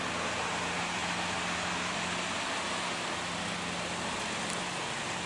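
Engine of a wheeled police armoured vehicle running as it drives slowly past close by: a steady low engine drone under a broad even hiss.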